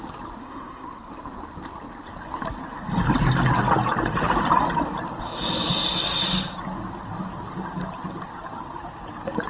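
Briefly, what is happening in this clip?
A scuba diver breathing through a regulator underwater.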